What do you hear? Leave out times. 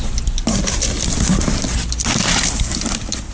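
Cardboard shipping box being cut open with a utility knife and its flaps pulled back, with crinkling of the brown packing paper inside. The scraping and rustling come in several separate bursts with pauses between.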